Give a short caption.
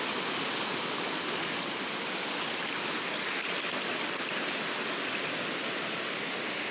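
Steady rush of surf breaking on a rocky shore, with shallow water washing across a flat rock shelf.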